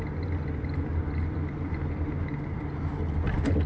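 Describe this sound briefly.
Steady low rumble of a moving road vehicle's engine and tyres.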